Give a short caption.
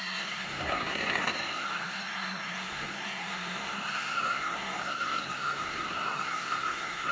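Proctor-Silex electric hand mixer running with a steady whine, its beaters working flour into banana-bread batter.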